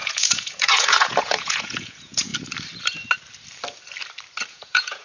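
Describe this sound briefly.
A metal ladle stirring and scraping beef bones in a wok of simmering broth, with liquid sloshing and scattered clinks of metal.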